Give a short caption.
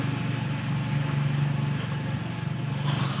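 Steady engine drone and road noise of a moving vehicle: a low, even hum that hardly changes.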